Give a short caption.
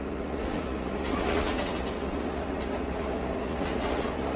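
Tram heard from inside the passenger car while moving.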